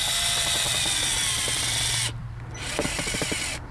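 Cordless drill driving a long ground screw through a plastic charging-station base plate into the ground. The motor runs steadily for about two seconds, stops briefly, then runs again with a sharp click and a quick string of clicks near the end.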